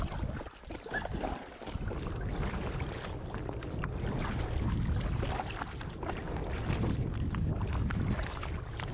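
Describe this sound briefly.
Kayak paddle blades dipping into and splashing lake water stroke after stroke beside an inflatable kayak, with wind rumbling on the action camera's microphone throughout.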